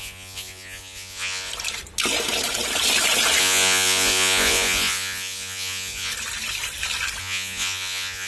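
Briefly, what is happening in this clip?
Tap water running into a steel plate of urad and chana dal while a hand swirls the lentils to wash them.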